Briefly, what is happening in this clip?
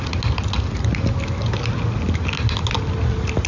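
A cat crunching dry kibble: irregular crisp crunches and clicks, over a steady low background rumble.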